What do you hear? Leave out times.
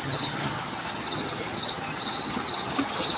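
Crickets chirping in a steady, high, pulsing chorus.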